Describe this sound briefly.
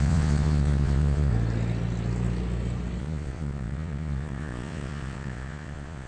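A motor vehicle passing close on the road.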